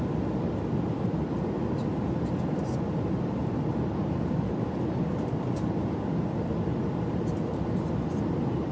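Steady low drone of a Boeing 737 MAX 9 airliner cabin in flight: engine and airflow noise heard from inside at a window seat, even throughout. A few faint light ticks sit on top of it.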